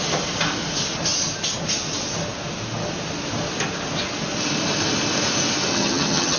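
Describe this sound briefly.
Shoe-factory machines running with a steady rattling clatter and scattered sharp clicks.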